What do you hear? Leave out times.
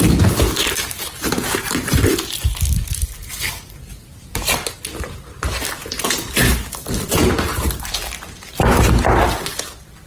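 Hands squeezing, pressing and stretching a large lump of slime, giving bursts of wet crackling clicks and pops.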